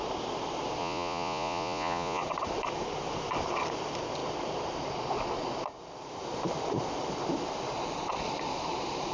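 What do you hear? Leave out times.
Shallow stream running steadily over rocks, with short splashes and knocks from a hooked trout being played at the surface and landed in a net.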